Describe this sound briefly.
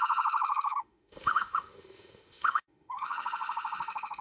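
A few sharp clicks of an animal eating.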